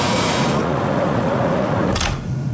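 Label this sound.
clock, intercom buzzer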